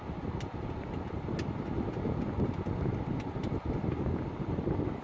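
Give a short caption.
Sharp plastic clicks, about five, as the side buttons of an Ownice C500 car head unit are pressed, over the steady low rumble of the car's cabin.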